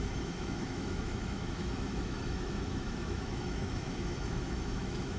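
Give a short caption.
Oil-fired boiler's burner running steadily, its motor and fuel pump giving an even, unbroken low roar with a steady hum.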